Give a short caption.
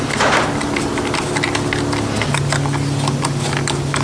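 Screwdriver loosening the terminal screws of a three-phase twist-lock plug: many light, irregular clicks and ticks of the metal tip and the plug's plastic body being handled.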